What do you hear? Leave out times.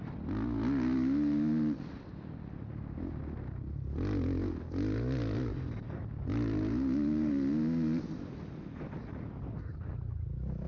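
Motocross dirt bike engine heard from on board during a lap, revving hard in repeated bursts of throttle and easing off between them.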